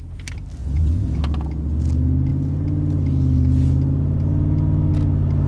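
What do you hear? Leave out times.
Roush-supercharged 5.0-litre V8 of a 2020 Ford F-150, heard from inside the cab.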